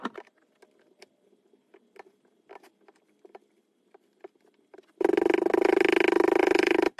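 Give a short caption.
A small metal moulding flask and red casting sand being handled for a sand mould: scattered clicks, taps and rubs.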